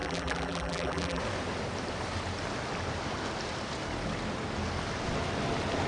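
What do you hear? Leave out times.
Boats under way on a river: a steady wash of outboard motor noise and churning water.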